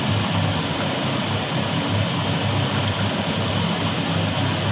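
Egg, potato and pointed gourd curry simmering in a kadai over a gas burner at low-to-medium heat: a steady bubbling hiss with a low flutter underneath.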